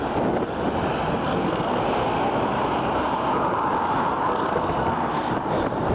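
Loud, steady rushing noise of wind buffeting the microphone, mixed with road noise, from moving fast along a street.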